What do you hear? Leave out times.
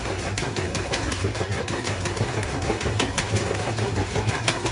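An engine running steadily, with irregular sharp clicks and knocks over its hum.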